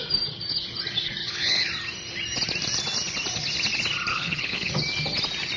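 Many birds chirping together, a dense chorus that starts suddenly.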